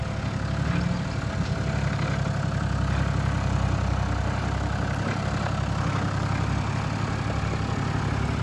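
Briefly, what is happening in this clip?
Toyota LandCruiser 80 series engine running steadily at low revs as the locked four-wheel drive crawls through deep ruts in low-range reduction gears.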